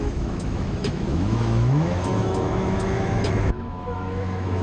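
A jet ski engine running under way, with water rushing along the hull; its pitch rises as it revs up a little over a second in. The sound breaks off abruptly about three-quarters through and resumes at a lower pitch.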